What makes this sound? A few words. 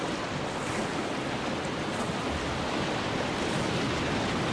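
river water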